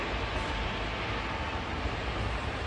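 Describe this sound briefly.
Steady mechanical rumble of a stone-crushing plant running: crushers, conveyors and screens heard as one continuous industrial din.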